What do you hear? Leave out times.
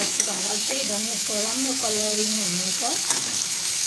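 Rice noodles with green capsicum and onion sizzling in oil in a metal kadai, stirred and tossed with a metal spoon. The steady sizzle is broken by frequent sharp clinks and scrapes of the spoon against the pan.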